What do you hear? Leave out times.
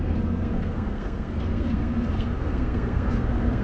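Steady low mechanical rumble with a constant hum running underneath. A hissy layer above it grows slightly.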